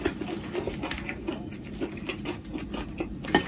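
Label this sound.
eating fries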